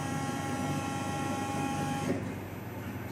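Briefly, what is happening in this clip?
Plastics-factory machinery running.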